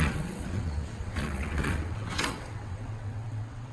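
Wooden door of a restored 1930s Sydney R-class tram worked by its brass handle: four clicks and knocks of the latch and door, the sharpest about two and a half seconds in.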